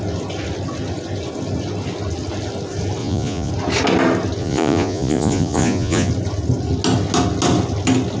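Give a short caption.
Metal spatula knocking and scraping against a metal kadai while stirring chicken pieces.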